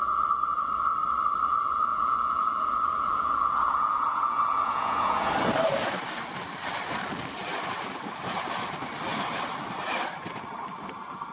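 An express train hauled by an EP09 electric locomotive runs at speed directly over the microphone lying between the rails. A steady high tone drops in pitch as the locomotive reaches the microphone about six seconds in. Then the wheels clatter fast over the rails for about four and a half seconds as the carriages pass overhead, before the sound fades.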